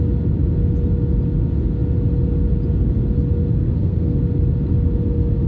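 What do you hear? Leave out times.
Airliner cabin noise in flight: jet engines and rushing airflow, loud and steady, with a constant hum on top.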